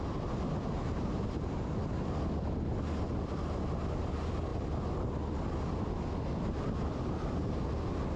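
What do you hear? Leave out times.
MAN LE 280 B 4x4 truck driving at a steady speed: its diesel engine and tyre noise run evenly, with wind buffeting the microphone.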